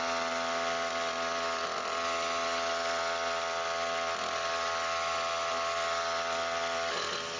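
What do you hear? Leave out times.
Small gas engine of a backpack power sprayer running steadily while sealer is sprayed.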